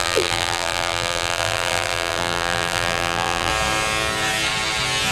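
Corded electric hair clippers running in a steady buzz while trimming the hair at the back of the neck.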